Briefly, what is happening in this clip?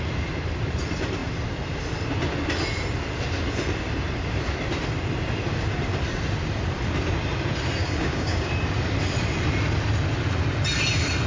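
Intermodal freight train's loaded well cars rolling past close by: a steady rumble and clatter of steel wheels on the rails.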